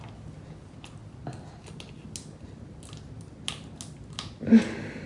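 Scissors snipping open a small slime-powder sachet: a few faint, sharp snips spaced out over several seconds.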